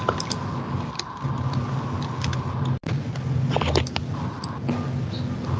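Steady low background hum with a faint tone, picked up over a video-call microphone, with scattered light clicks, a small cluster of them about three and a half seconds in.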